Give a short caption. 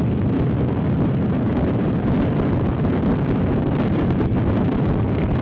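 Engines of a group of off-road trail motorcycles running close by, a loud, steady rumble with wind buffeting the microphone.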